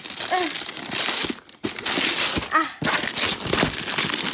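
Printed Christmas gift-wrap paper being ripped and crumpled off a box by hand, in a run of loud rustling tears.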